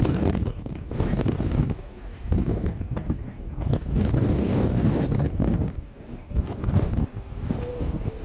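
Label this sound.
car engine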